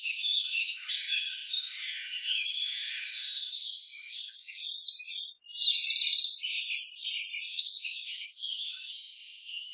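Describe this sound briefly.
A chorus of small birds chirping and trilling, high-pitched, with fast rattling trills among varied short calls that keep overlapping and swelling and fading.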